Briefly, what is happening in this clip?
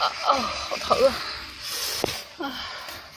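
A woman's voice, quiet, in a few short utterances with pauses between them.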